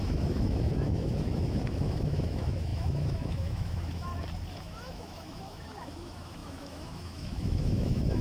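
A small boat's motor running under way, with wind buffeting the microphone. The sound eases off in the middle and grows loud again near the end.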